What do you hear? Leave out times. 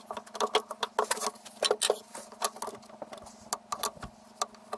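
Leather belt, hand tools and a metal buckle being handled and worked on a wooden board: irregular scratching, tapping and clicking, over a steady low hum.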